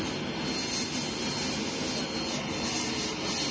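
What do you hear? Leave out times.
Turbolekt 333 generator's gas turbine running with a loud, steady jet-like whine and rush.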